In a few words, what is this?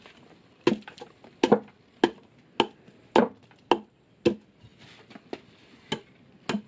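wood chopping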